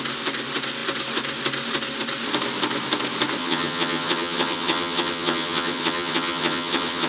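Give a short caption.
Precisa electric adding machine running: its mechanism of levers and springs clatters in a rapid, steady stream of clicks over a low motor hum.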